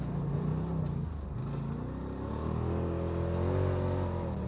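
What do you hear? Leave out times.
Side-by-side UTV's engine running under way, heard from inside the open cab.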